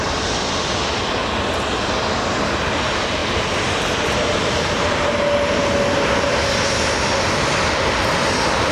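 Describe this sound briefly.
Rolls-Royce Trent XWB jet engines of an Airbus A350 taxiing past.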